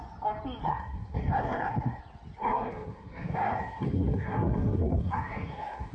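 A person laughing in repeated short bursts, with a low rumble joining in about three and a half seconds in.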